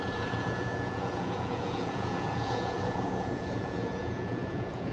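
Steady mechanical hum of a motorhome's hydraulic slide-out system pushing out the sofa and wardrobe slide, over the generator and air conditioners running. A thin steady whine stops shortly before the end.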